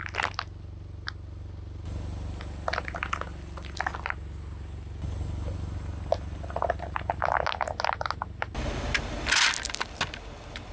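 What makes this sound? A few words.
glass tube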